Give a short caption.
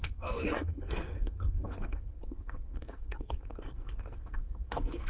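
Close-miked eating sounds: chewing and slurping spicy broth and food from a glass cup.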